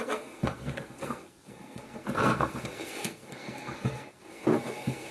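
Plastic casing of a compact dehumidifier being turned and shifted on a wooden tabletop: irregular rubbing and scraping with a few knocks, a sharp one about four and a half seconds in.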